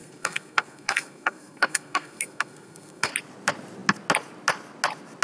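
Chalk writing on a blackboard: the stick taps and clicks against the board with each stroke, a quick irregular series of sharp ticks, about two or three a second.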